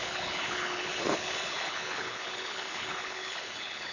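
Electric hand mixer running steadily, its beaters whisking through a thick cream cheese and crushed-cookie mixture in a stainless steel bowl, briefly louder about a second in.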